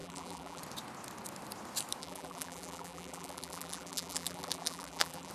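Hands pressing and pinching a ball of bread dough closed around a meat filling: many small sticky clicks and pats, scattered, with a sharper tick near the end, over a steady faint hiss.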